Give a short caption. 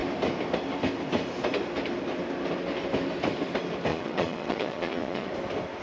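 Yellow JR West 115 series electric train, two coupled sets, approaching and passing, growing louder, with a rapid clickety-clack of wheels over rail joints.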